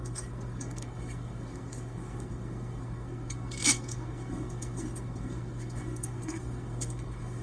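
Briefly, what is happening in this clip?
Small steel screws clinking against the aluminium bowl plate of an oil centrifuge as they are handled and turned in finger tight.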